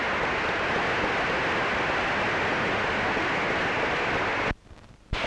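A large hall audience applauding, a dense, steady clatter of many hands clapping. It cuts off abruptly near the end, then returns briefly.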